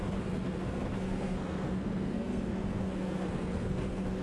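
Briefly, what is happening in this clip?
Wind rushing over the microphone while moving fast downhill, over a steady droning hum that wavers a little in pitch.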